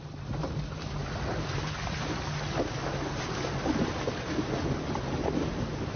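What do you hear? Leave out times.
Buggy crossing a shallow rocky creek, its wheels churning and splashing water against the body over a steady low engine hum.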